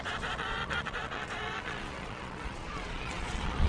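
Emperor penguins calling: a few pulsed, honking calls during the first two seconds, then fainter background sound with a low rumble building near the end.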